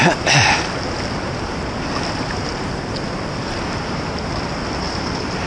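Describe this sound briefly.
Steady wind noise on the microphone mixed with the rush of a fast, flooded river.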